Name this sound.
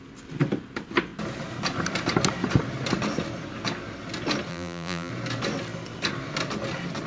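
inkjet printer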